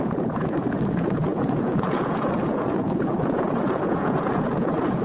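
Wind buffeting the camera's microphone: a loud, steady rushing noise that holds at one level without breaks.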